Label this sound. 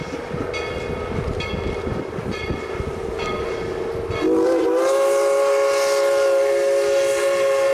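steam whistle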